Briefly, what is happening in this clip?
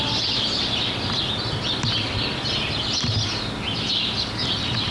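Subway train on an elevated steel structure approaching and running past.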